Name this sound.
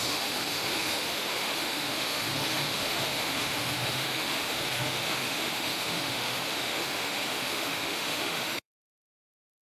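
rain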